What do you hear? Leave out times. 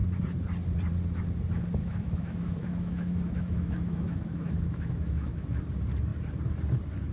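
A team of sled huskies running in harness on a packed snow trail, with the patter of paws and sled runners on snow and the occasional dog whimper or yip.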